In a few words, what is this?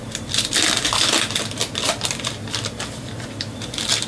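card pack wrapper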